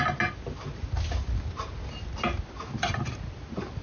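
Light, scattered metallic clicks and taps as a perforated metal gauze cover is set into an aluminium motorcycle sprocket casing and small screws are picked up from the workbench: a few right at the start, a couple more about two and a half to three seconds in.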